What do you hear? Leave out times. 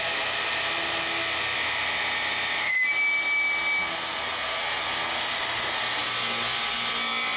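CNC mill-turn machine cutting a metal part, its milling spindle running with a steady whine of several fixed tones over the noise of the cut.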